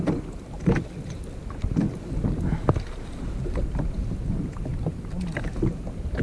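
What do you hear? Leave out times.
Rough sea slapping and sloshing against the hull of a Sea-Doo Fish Pro jet ski, with wind buffeting the microphone and irregular knocks.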